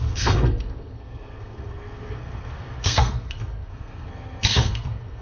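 E&F Miler Hi-Miler roller coaster train slowing on the brake run into the station. A low rumble fades about half a second in, and three short, sharp sounds come from the brakes and track, spaced one to two seconds apart.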